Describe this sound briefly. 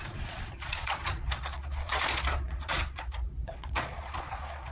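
A plastic strip being pressed back into a knitting machine's needle bed under its metal needles.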